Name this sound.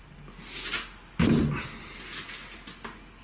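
hammer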